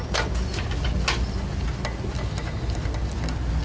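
A screwdriver turning a screw out of the side plate of a King Quilter longarm quilting machine: a few faint, scattered clicks and ticks of metal on metal, over a low steady hum.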